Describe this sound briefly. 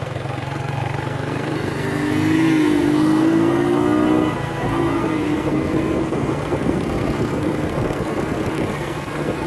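Motorcycle engine running steadily at an even cruising speed, heard from on the bike as it rides along the beach.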